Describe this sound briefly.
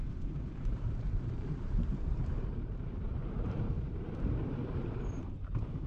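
Propain Spindrift mountain bike running down a rooty dirt trail: tyres rolling and skidding over dirt and roots, with knocks and rattles from the bike over bumps and wind rushing over the camera microphone.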